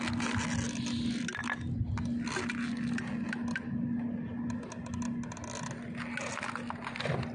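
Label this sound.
rubble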